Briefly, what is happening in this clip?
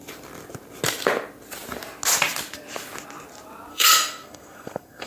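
Handling noise on a cardboard box: a few light knocks and taps.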